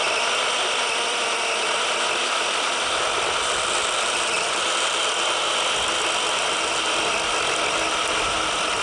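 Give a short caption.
Battery-powered DeWalt DCCS620 chainsaw, fitted with an 18-inch bar and chain, cutting slowly down through a thick log. It runs as a steady electric motor whine over chain-on-wood noise.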